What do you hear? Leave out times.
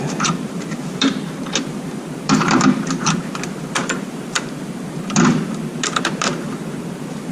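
Metal sockets and small parts clinking and knocking on a steel workbench in a scattered series of sharp clicks.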